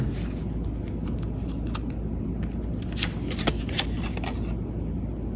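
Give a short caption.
Handling noise of an iPhone being picked up off a table and tapped.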